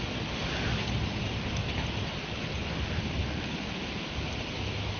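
Steady wind on the microphone over outdoor rustling, with a few faint ticks and no distinct events.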